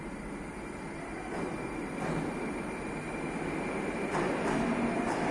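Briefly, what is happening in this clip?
Moscow Metro train pulling out of the station, growing louder as it gathers speed.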